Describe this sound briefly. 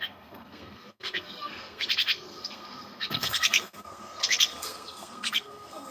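Myna calling.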